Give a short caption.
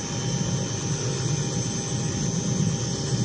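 A light helicopter running on the ground: a steady engine and rotor noise with a constant high whine, unchanging throughout.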